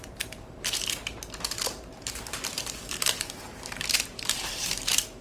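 Chef's knife cutting down through a slab of freshly baked shortbread on parchment paper: a string of small crunching crackles in short clusters as the blade works through the crumb.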